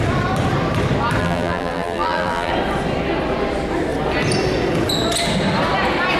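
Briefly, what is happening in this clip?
Crowd and players talking and calling out, echoing in a large gym, with a basketball bouncing on the hardwood floor.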